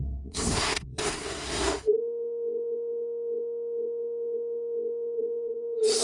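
Two short bursts of television static, then a steady single-pitch beep held for about four seconds, like a broadcast test tone. A loud noisy whoosh comes in near the end.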